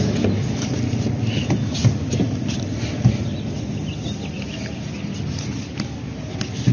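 Cloth rubbing remover cream over a car's window glass by hand: faint, scratchy rubbing with scattered small ticks and squeaks.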